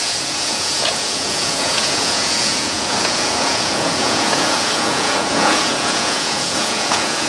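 Steady hiss of background noise with a few light clicks.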